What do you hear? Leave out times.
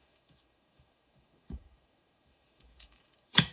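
A wire soap cutter with a wooden frame slicing a loaf of handmade soap: a few soft low thuds as the loaf is handled and pushed into place.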